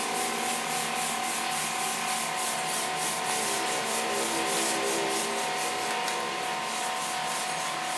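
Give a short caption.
Rhythmic rubbing strokes of a small paint roller or cloth worked back and forth over a textured painted wall, a steady scratchy hiss.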